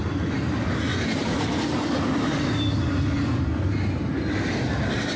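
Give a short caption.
Double-stack intermodal well cars of a BNSF freight train rolling past close by: a steady rumble of steel wheels on rail, with high, wavering wheel squeal.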